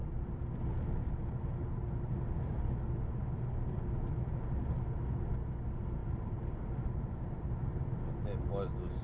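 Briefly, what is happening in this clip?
Steady engine drone and road noise of a heavy truck at cruising speed, heard from inside its cab.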